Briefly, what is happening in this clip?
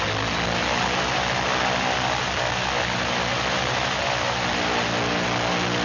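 Ilyushin Il-14T's Shvetsov ASh-82T fourteen-cylinder radial engine running on the ground with its propeller turning, a steady, loud engine note.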